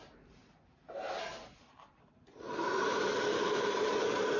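A handheld hair dryer switches on about two and a half seconds in and runs steadily, with a whir and a hum in it, blowing wet acrylic paint across the surface in a Dutch pour. Before it there is a short rubbing sound of handling.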